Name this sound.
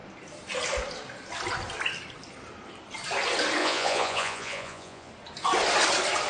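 water splashing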